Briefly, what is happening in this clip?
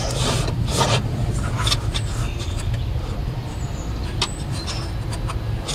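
Hands working hoses and hose clamps in a car's engine bay: scattered rubbing, scraping and small clicks.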